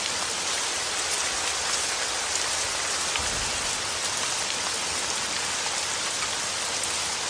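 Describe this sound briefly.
Steady rain falling, an even hiss with faint scattered drop ticks.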